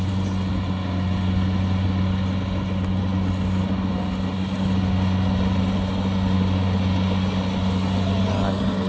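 Kubota DC70 combine harvester's diesel engine running steadily as it cuts rice, a constant low hum with no change in speed, the machine working through soft, sinking ground. A brief click about two and a half seconds in.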